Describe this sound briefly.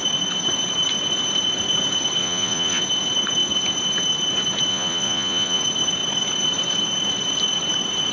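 Steady background hiss with a constant high-pitched whine.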